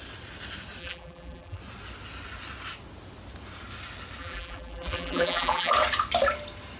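Gem Micromatic single-edge safety razor scraping through thick shaving lather on a scalp, a few separate strokes. About five seconds in comes a louder, brief clattery noise.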